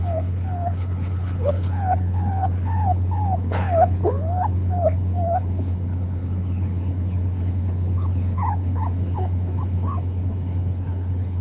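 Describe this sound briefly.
Puppies whimpering and yipping in short rising-and-falling cries.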